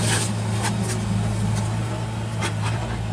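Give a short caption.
Cat mini excavator's diesel engine running steadily under hydraulic load as its bucket and thumb grab and move cut logs, with scattered knocks and cracks of wood and branches. The engine's pitch and level shift a few times as the machine works.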